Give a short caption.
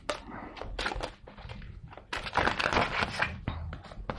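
A deck of tarot cards shuffled and handled.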